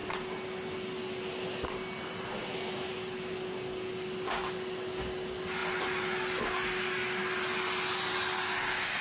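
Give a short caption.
Numatic Henry vacuum cleaner running with a steady motor whine whose pitch shifts slightly as the nozzle is worked over the floor and rug, with occasional clicks and knocks of the wand.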